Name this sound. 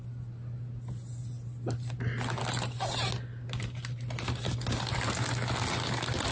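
plastic bag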